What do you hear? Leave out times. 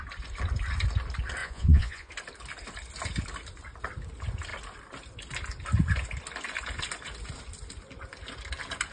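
Indian Runner ducks calling on and off.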